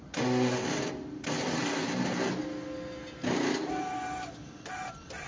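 Wheel hub being pressed into a replacement wheel bearing in a shop press: loud metal-on-metal creaks and squeals as the hub shaft is forced through the bearing, coming in several spurts with short pauses, the last two brief ones near the end.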